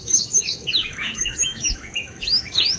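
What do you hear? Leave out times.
Small songbirds chirping and twittering busily: a dense run of rapid high notes and quick downward-sweeping calls, over a steady high-pitched insect drone.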